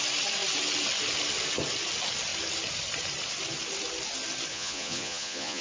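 Masala-marinated whole fish deep-frying in hot oil: a loud, steady sizzle that eases slightly over the seconds, with one light knock about two seconds in.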